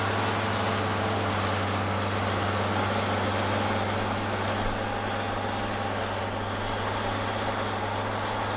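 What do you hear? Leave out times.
White 185 tractor's 8.3-litre Cummins inline-six diesel running steadily under heavy load, with a constant low drone, as it pulls a nine-shank chisel plow through corn stalks.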